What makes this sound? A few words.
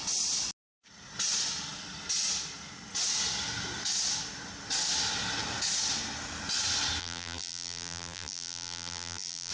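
steam locomotive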